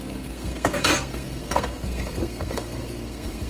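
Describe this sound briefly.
A cooking utensil clinking and scraping against a pot of spaghetti as it is stirred, in a few scattered knocks.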